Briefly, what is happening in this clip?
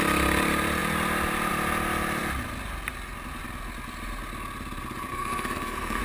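Dirt bike engine being ridden on a trail.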